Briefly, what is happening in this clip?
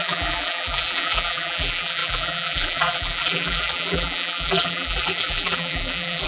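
Pieces of beef sizzling in a little hot oil in a stainless steel pot, stirred with a wooden spoon that scrapes the pan. The sizzle is loudest as the meat goes in and slowly dies down.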